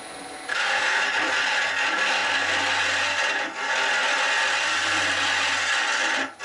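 A 6mm carbide hollowing cutter, held in an arm-type hollowing rig, cutting into a wooden blank spinning on a lathe: a loud, steady scraping hiss that starts about half a second in. It breaks off for a moment near the end as the tool comes away from the wood, then resumes.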